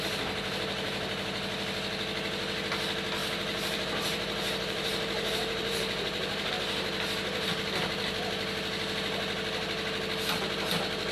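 A machine running with a steady, unchanging hum, with faint short scratchy strokes over it.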